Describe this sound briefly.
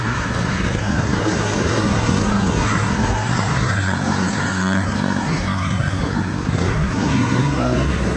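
Off-road motorcycle engine revving up and down as the bike is ridden over a hare-scramble course.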